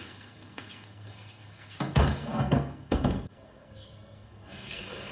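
Rice cooker inner pot with uncooked rice handled and set down in a stainless steel sink with several clattering knocks, loudest a little past halfway. About four and a half seconds in, the tap opens and water runs steadily into the pot to wash the rice.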